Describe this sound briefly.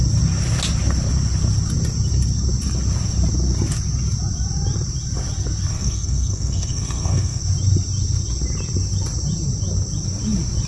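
Steady, high-pitched drone of insects.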